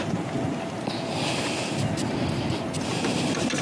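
Fat-tire electric bike being ridden on a sandy dirt track: a faint, steady rolling noise from the tyres and drivetrain, with a few light clicks near the end.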